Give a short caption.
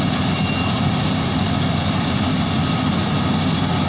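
Banglamark Marksan MS-1200 combine harvester running steadily as it cuts a rice crop: a continuous machine drone with a faint steady whine.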